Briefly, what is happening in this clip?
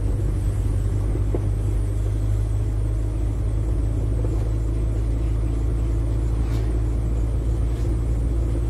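Steady low rumble of a car driving along a road at constant speed, heard from inside the car.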